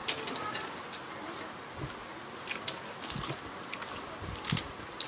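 Close-up eating sounds: irregular wet clicks and smacks of chewing and mouthing grilled chicken and rice eaten by hand, the sharpest just after the start.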